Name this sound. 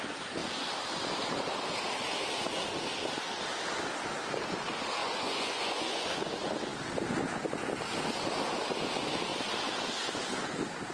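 ocean waves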